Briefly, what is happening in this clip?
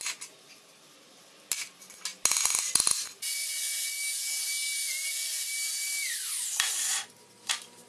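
Tin snips clicking as they cut sheet metal.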